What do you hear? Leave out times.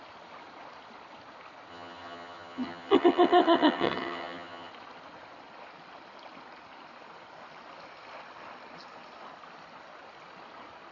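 Shallow river running over rocks, a steady rush of flowing water.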